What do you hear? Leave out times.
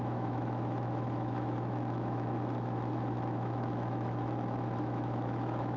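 Single-engine propeller aircraft's piston engine and propeller droning steadily in flight, heard from inside the cockpit.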